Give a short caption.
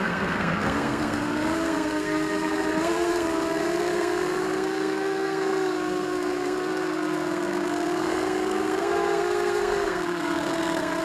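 FPV quadcopter's brushless motors and propellers whining in flight, heard through the onboard camera, the pitch rising and falling with the throttle.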